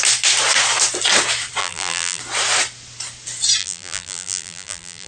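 Foam packing wrap around a potted plant rustling and crinkling as hands handle it: busy for about three seconds, then only faint scattered rustles.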